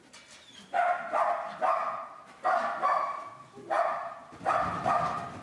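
A dog barking repeatedly: about eight sharp barks starting about half a second in, each sudden and fading, roughly half a second to a second apart.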